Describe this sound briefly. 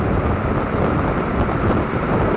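Wind buffeting a phone's microphone from a moving vehicle, over road noise.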